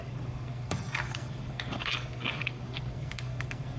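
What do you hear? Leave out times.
A wooden skewer stirring and scraping wet dog food in a stainless steel bowl.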